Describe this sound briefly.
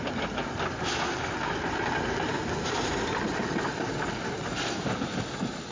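Metre-gauge steam tank locomotive passing close by, its steam hissing over the noise of the running train, getting louder as it draws near.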